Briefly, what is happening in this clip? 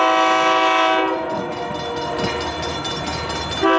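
Diesel freight locomotive's multi-chime air horn sounding two long blasts, a short one and a long one, the standard signal for a grade crossing, as the train approaches.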